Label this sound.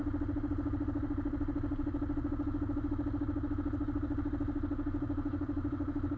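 truck engine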